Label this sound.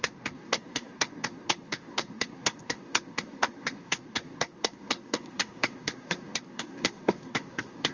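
knocking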